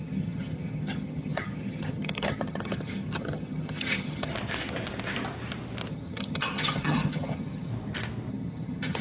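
Stainless steel pot lid ticking and rattling irregularly on a pot of ribs at a high boil, with one louder knock about six and a half seconds in.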